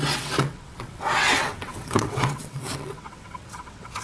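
Pistols and a hand sliding across a wooden tabletop: two rough scrapes, the second longer, followed by a few light clicks of the guns being handled.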